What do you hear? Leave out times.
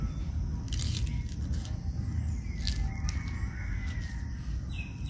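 Outdoor ambience: a steady high-pitched drone over a low rumble.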